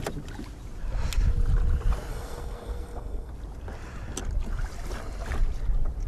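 Strong wind buffeting the microphone in a steady low rumble, with a few sharp clicks scattered through it.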